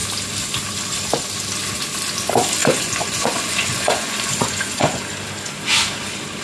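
Marinated tofu frying in hot oil in a frying pan: a steady sizzle with scattered sharp crackles and pops.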